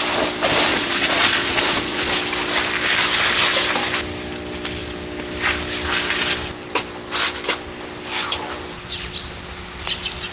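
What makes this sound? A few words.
tent zipper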